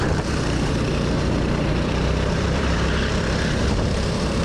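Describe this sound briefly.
Go-kart's single-cylinder engine running hard, heard from on board, its pitch rising and falling as the kart speeds up on the straights and slows for the corners.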